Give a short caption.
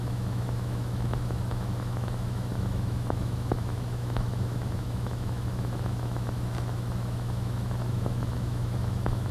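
Steady low hum and hiss of an old optical film soundtrack, with a few faint crackling clicks scattered through it.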